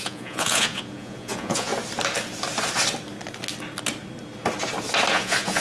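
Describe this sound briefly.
Intermittent rustling and crinkling of a paper mailing envelope and clear plastic sticker packets as they are handled and laid down on a table.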